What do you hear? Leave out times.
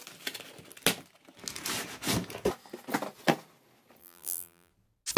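Packaging being torn open by hand: a plastic courier mailer and the taped cardboard and paper inside crinkle and rip in a run of irregular tears.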